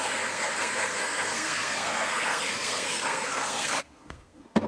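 Cordless drill spinning a countersink bit into the screw holes of a wooden drawer front, a steady whirring hiss that cuts off abruptly about four seconds in. A single short click follows near the end.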